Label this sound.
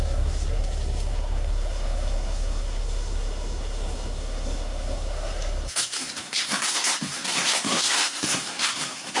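car engine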